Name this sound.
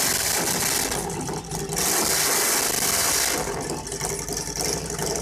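motorcycle engine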